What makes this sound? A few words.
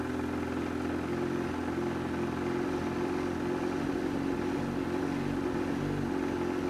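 snowmobile engine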